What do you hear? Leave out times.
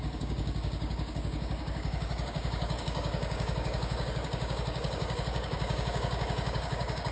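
1959 BMW Isetta 300's single-cylinder four-stroke engine idling just after a cold start, a steady, even chugging run.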